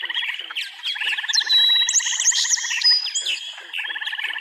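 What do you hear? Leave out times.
A chorus of frogs calling.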